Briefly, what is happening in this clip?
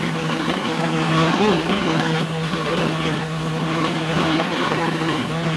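Steady drone of a Short Sunderland flying boat's four radial engines in cruising flight.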